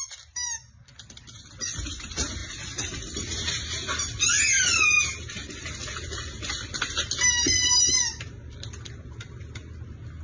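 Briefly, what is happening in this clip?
A husky's high-pitched whines and yips, several of them falling in pitch, over a steady hiss.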